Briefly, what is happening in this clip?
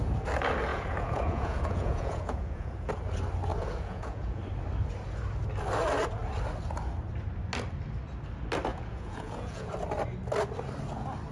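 Skateboard wheels rolling on a concrete bowl, a steady rumble, with sharp clacks of the board against the concrete at irregular intervals.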